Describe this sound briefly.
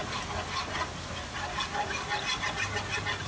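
Wire whisk beating milk into a butter-and-flour roux in a nonstick pan for a white sauce: quick, faint scraping and rattling strokes that come in two busier spells with a short pause between.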